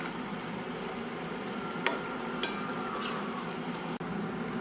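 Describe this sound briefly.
Chicken-feet gravy cooking in a metal kadai on a gas stove with a steady sizzle, while a metal ladle stirs and scoops, clinking and scraping against the pan and pressure cooker about a dozen times.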